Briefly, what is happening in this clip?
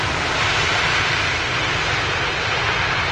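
Boeing 777-300ER's twin GE90-115B turbofans during the landing rollout.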